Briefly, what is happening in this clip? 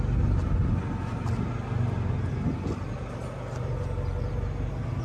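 1996 Nissan Atlas truck's engine idling, a steady low rumble.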